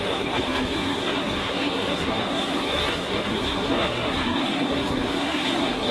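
Steel mill machinery running: a steady, dense industrial din with faint irregular clanks.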